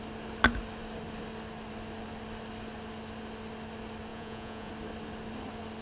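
Steady electrical mains hum with a few even overtones, broken once by a single sharp knock about half a second in.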